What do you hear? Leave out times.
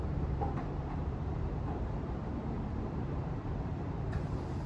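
Alexander Dennis Enviro500 double-decker bus heard from the lower deck.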